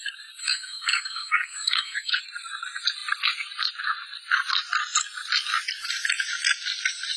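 Close-miked chewing: irregular crisp crunches and clicks of food being bitten and chewed, a few a second.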